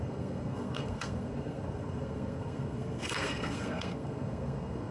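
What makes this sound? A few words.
paper handling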